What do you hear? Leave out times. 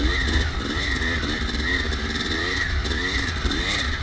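Kawasaki KX250 dirt bike engine running under load, its revs rising and falling over and over as the throttle is worked. A steady low rumble sits underneath.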